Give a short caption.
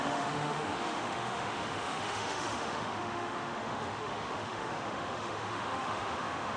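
Slow-moving motorway traffic: a steady wash of tyre and engine noise from a column of cars.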